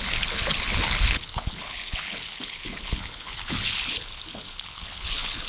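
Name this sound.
frying pan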